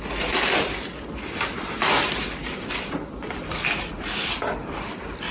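Paper towels being pulled from a large roll and torn off, heard as three short papery rustles.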